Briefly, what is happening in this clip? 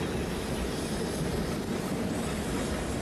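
Trams and a city bus passing through a street crossing: continuous rolling traffic noise.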